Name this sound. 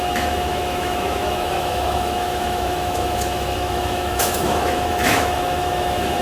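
machinery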